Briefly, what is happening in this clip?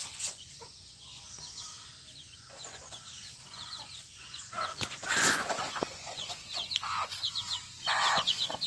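A brood of about 20-day-old black karinkozhi (Kadaknath) chicks peeping over and over in short, high calls as they feed, with their mother hen clucking among them.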